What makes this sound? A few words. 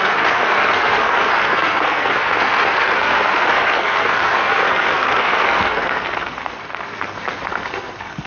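crowd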